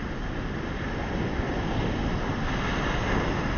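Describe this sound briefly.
Heavy surf washing up the beach, with wind buffeting the microphone in a steady low rumble.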